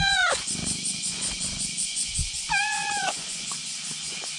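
Black kitten meowing close by: one meow ends with a sharp downward slide just after the start, and a second, shorter meow comes about three seconds in. A few low thumps fall between them.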